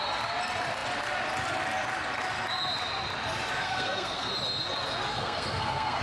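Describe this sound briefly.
A live basketball game in a large gym: a basketball dribbled and bouncing on the hardwood court, with the voices of players and spectators throughout.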